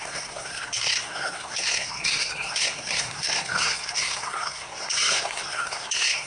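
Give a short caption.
Female woodpecker (pelatuk sampit) giving sharp, high chattering call notes in quick runs.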